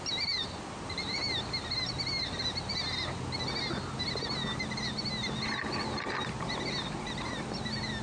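A songbird singing a long run of quick, repeated rising-and-falling chirps, with a few short clicks about five and a half seconds in, over a faint low hum.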